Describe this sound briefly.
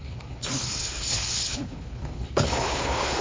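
Garden hose spray nozzle spraying water over a tortoise's shell and into a plastic tub.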